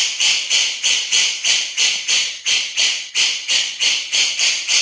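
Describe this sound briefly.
Cucak jenggot (grey-cheeked bulbul) giving its 'besetan' call.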